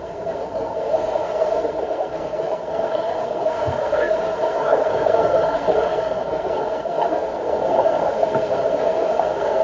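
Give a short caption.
Steady mechanical hum picked up underwater in a deep diving pool, with a few faint low knocks.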